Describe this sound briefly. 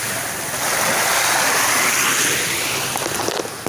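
Small waves breaking and washing up a pebble beach.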